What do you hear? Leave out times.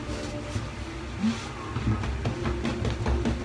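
A cotton towel dabbing and rubbing on a freshly shaved face and neck.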